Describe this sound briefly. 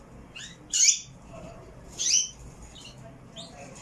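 Canaries chirping.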